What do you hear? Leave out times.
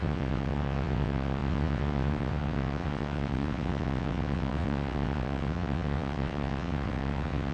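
Steady rush of thunderstorm wind blowing over the camera microphone, with a heavy low rumble and no single loud crack.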